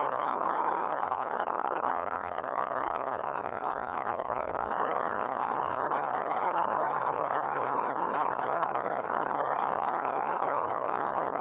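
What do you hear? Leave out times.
Lightwing GR912 light aircraft's Rotax 912 engine and propeller running steadily in cruise flight, heard from inside the cockpit.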